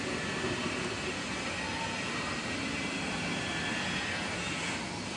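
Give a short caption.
Portable butane gas stove burner hissing steadily.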